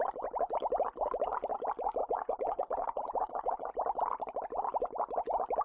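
Air blown through a drinking straw into a soft drink, bubbling without a break in a dense stream of many small pops a second.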